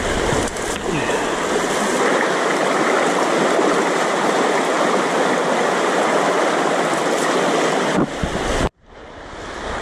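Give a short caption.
Shallow river water rushing over a riffle close by: a steady, loud rush.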